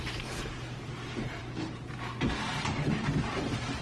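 A large cardboard television box being slid up off the foam-packed TV: faint cardboard scraping and rubbing, with a few light knocks about two and a half and three seconds in.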